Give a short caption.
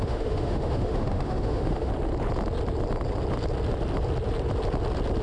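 Loud, steady wind rumble on the microphone of a mountain bike moving at speed.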